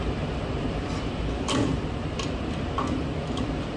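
Tongue-and-groove pliers clicking against the fan blade's hub nut as the nut is worked loose, with a few sharp metallic clicks, the loudest near the middle, over a steady low hum.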